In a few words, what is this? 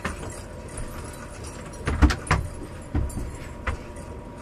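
handling objects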